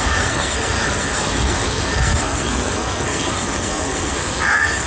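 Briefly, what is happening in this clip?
Crows cawing outside.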